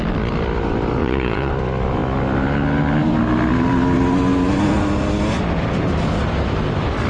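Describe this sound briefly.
Off-road racing engines revving as machines race through the sand.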